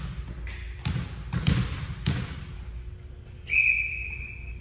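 Volleyball being struck and bouncing on a gym floor: four sharp thuds in the first two and a half seconds. Then a single steady, high whistle blast begins about 3.5 s in and lasts about a second.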